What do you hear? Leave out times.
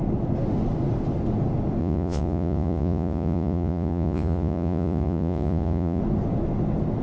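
Steady drone of airflow and engines heard inside the cabin of an Airbus A340-300 in flight, with a few faint clicks.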